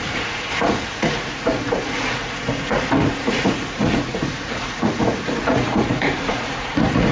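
Wooden spoon stirring chunks of beef and vegetables in a frying pan, with irregular scrapes and knocks against the pan, the loudest about three seconds in, over a faint sizzle of the food frying.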